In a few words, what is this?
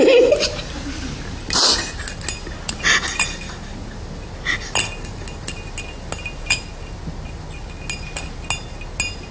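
laugh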